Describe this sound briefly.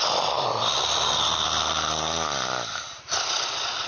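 A person snoring loudly.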